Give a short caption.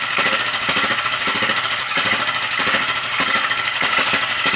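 Royal Enfield 500 Bullet single-cylinder engine starting from cold on choke for its first run after a high-compression top-end rebuild, catching at once. For its first stretch the revs rise and fall over and over as the throttle is blipped.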